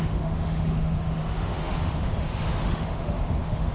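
Wind buffeting the microphone over water rushing past the hull and the churning wake of a 2019 Sea Hunt BX 22 BR center-console boat under way at trolling speed. The steady low hum of its outboard motor runs underneath, a little stronger in the first second or so.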